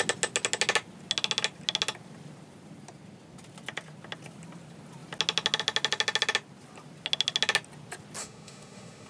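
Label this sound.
chisel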